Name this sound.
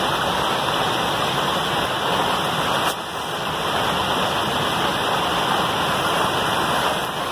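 rain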